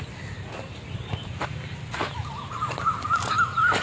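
Outdoor bird sounds: a wavering, warbling whistle-like call comes in about two and a half seconds in and runs on, over faint background noise with a few light clicks.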